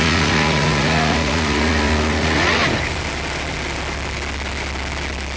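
Steady drone of a T-28 Trojan's radial engine and propeller heard from inside the cockpit in flight, with wind rush. The steady tone gives way to a rushing noise about halfway through and begins to fade near the end.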